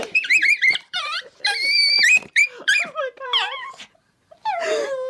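Small dog barking and yapping in a string of short, high-pitched yaps, with one longer held yelp about one and a half seconds in. The dog is agitated by a plastic water bottle that frightens it.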